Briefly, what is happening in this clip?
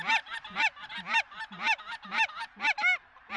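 Huge flock of geese flying overhead, hundreds honking and calling at once in a dense, continuous chorus.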